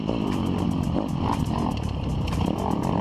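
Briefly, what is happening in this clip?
Single-cylinder pit bike engine revving hard and easing off over and over while the bike is ridden on a dirt track, its pitch climbing and dropping with the throttle and gear changes. Frequent short clattering knocks ride over it.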